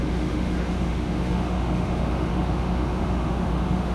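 Steady low mechanical drone of a running engine, unchanging throughout.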